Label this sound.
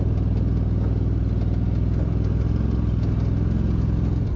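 ATV engine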